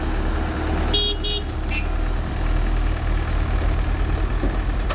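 Heavy vehicle engines running steadily with a low rumble, with two short horn toots a little over a second in and a brief third toot just after.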